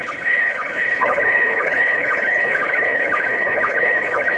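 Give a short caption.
Slow-scan TV signal from the International Space Station received on 2 m FM.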